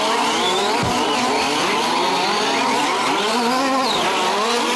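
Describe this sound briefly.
Several 1:5-scale petrol RC race cars' small two-stroke engines revving up and down together, their high whines overlapping and shifting pitch as the cars accelerate and brake through the corners.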